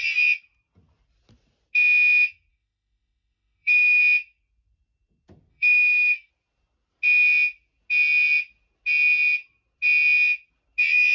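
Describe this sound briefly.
Fire alarm horn/strobe sounding in pulses of a high horn tone.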